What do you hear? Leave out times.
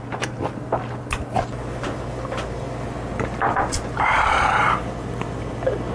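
A person chewing food close to the microphone, with many small clicks of the mouth and food.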